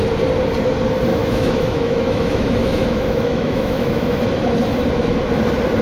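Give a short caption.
Tobu 9050 series electric train running, heard from on board: a loud steady rumble of wheels on the rails.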